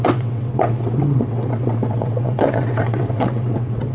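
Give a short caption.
Plastic blister packaging of a boxed toy crinkling and clicking as small hands pull at it, in scattered taps and crackles, over a steady low hum.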